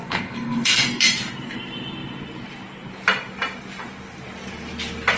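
Scattered metallic clinks and knocks against a stainless steel plate as the masala stuffing on it is handled, about six in all, the loudest two about a second in.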